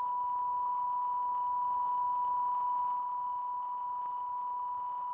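Steady, unbroken line-up test tone, a single pure high-pitched beep, the reference tone recorded with colour bars at the head of a video tape, over faint tape hiss.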